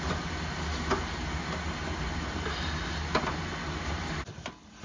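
A steady low mechanical hum, like a motor running, that cuts off suddenly near the end, with a couple of faint knocks from handling the pipe.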